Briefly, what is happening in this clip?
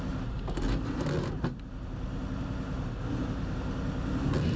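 Large crawler bulldozer's diesel engine running under load as the machine crawls over a lowboy trailer, with occasional clanks and knocks.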